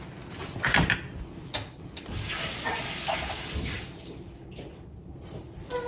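A couple of sharp knocks about a second in, then a kitchen tap runs for about two seconds while a kitchen knife is rinsed clean.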